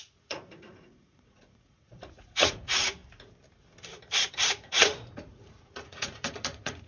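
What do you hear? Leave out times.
Sharp clicks, knocks and small metallic rattles of a screwdriver against the furnace's sheet-metal parts while a high limit switch is fitted and screwed in place. The sounds come in irregular clusters with short pauses between them.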